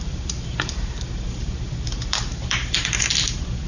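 A few light, irregular clicks and taps of a metal loom hook against a plastic rubber-band loom and its pegs as rubber bands are looped and released.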